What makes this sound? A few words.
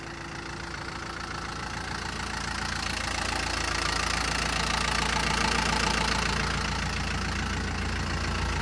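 truck engine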